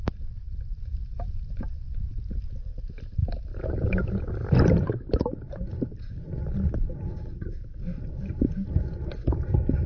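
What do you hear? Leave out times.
Underwater rumbling and swishing of water as a hand fans away the sandy seabed, heard through the camera's underwater housing.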